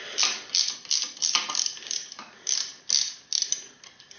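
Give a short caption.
Ratchet wrench clicking in a quick run of strokes as a long 6 mm hex socket unscrews the bolt holding a suspension fork's lowers.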